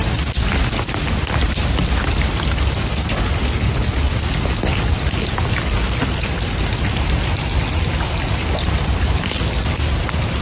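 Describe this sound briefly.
Steady rain falling.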